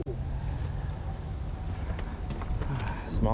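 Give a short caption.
Low rumble of wind on the microphone.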